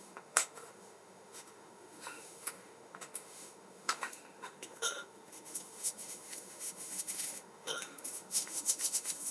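Small metal parts and tools clinking and clicking irregularly as a baitcasting reel is worked on. There are a few scattered clicks at first, then a denser run of them in the second half.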